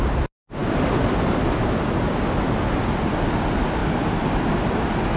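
Steady rush of a fast mountain creek's water, an even hiss with no change in pitch, broken by a brief dropout about half a second in where the sound cuts out completely.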